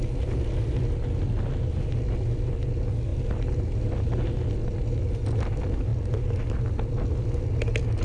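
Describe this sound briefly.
Wind buffeting the microphone of a bike-mounted camera while riding a road bike at speed, a loud steady low rumble mixed with tyre and road noise. A few faint clicks are scattered through it.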